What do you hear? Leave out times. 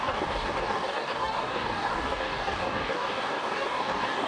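Bulldozer running steadily, its diesel engine and tracks working.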